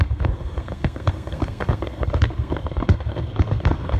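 Fireworks display: aerial shells bursting in a rapid, uneven run of bangs and deep booms, several a second.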